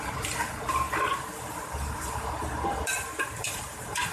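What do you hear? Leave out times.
A serving spoon scraping inside a clay cooking pot and knocking against the pot's rim and a ceramic plate as thick cooked keema is ladled out.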